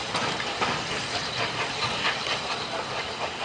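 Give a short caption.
Steam train pulling away: a steady hiss of steam from the locomotive with the coaches' wheels rumbling and clicking over the rail joints and pointwork.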